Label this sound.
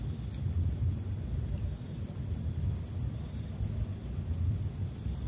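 insect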